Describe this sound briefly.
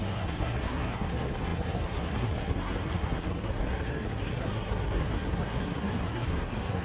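Sodi rental kart's engine running, heard from a camera mounted on the kart, as a steady dense noise with no break or change in level.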